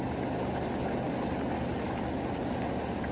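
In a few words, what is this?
birds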